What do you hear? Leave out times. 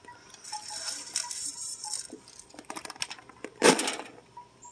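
Raccoon crunching dry cat food kibble, with small clicks and a rustle.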